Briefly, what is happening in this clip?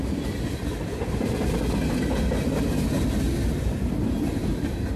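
Freight train rolling past close by: steel wheels clicking over the rail joints, with the cars rumbling and rattling.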